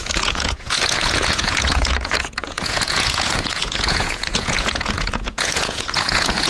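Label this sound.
paper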